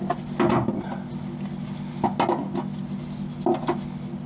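Sharp metal knocks and scrapes as a paint scraper and then a chisel are forced against a plug-welded steel wing lip, prying to test the welds: about four separate knocks, some in quick pairs, over a steady low hum.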